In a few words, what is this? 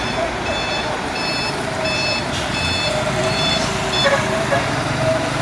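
reversing alarm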